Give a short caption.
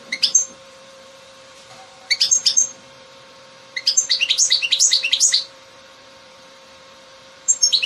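European goldfinch singing.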